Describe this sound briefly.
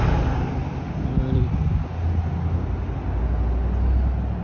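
A motor vehicle's engine rumbling low as it goes by on the street.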